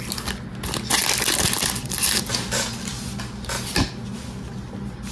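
Foil Pokémon booster pack being torn open and its wrapper crinkled, a quick flurry of rustles and crackles, followed by a single sharp click about four seconds in.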